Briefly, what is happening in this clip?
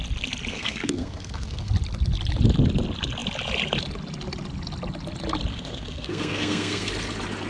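Compact twin-tub washing machine running: a steady low motor hum with water sloshing and wet clothes being moved about in the tub.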